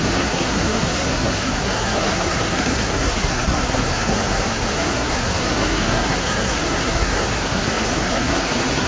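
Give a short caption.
The Sorgue river rushing over a low weir and through white-water rapids.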